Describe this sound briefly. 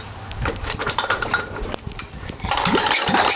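Lister Petter AB1 single-cylinder air-cooled diesel hand-cranked for a cold start. First come a few scattered clicks and knocks.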